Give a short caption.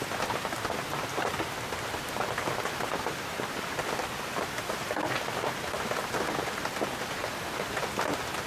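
Steady rain falling on the tent.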